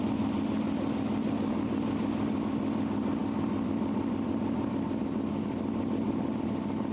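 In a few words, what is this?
boat engine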